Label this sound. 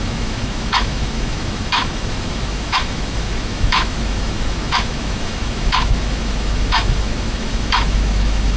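clock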